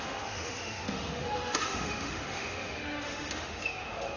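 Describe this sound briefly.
Badminton racket strikes on a shuttlecock during a doubles rally in a large indoor hall.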